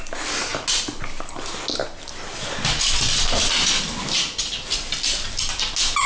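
A dog moving about close to the microphone, with rustling and scuffling noises, and giving a short, high whine near the end.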